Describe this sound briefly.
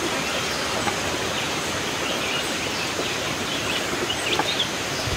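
Forest ambience.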